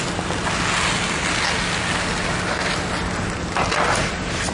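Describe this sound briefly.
Baking paper rustling and peeling away from a baked almond sponge sheet as it is handled, in a few short crinkly rustles.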